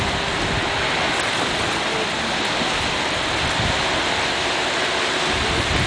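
Small sea waves breaking and washing on the shore, a steady hiss, with a faint drone of distant watercraft engines underneath.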